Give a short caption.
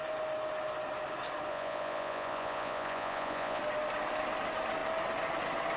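YDM4 metre-gauge diesel locomotive running past at close range, hauling its coaches. It grows louder as it approaches, with a steady whine that dips slightly in pitch and rises again.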